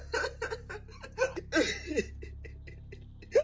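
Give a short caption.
A man laughing in short, broken bursts over a steady low drone.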